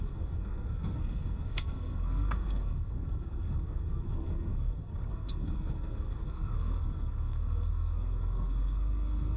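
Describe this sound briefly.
Chenglong concrete mixer truck's diesel engine droning steadily from inside the cab while driving.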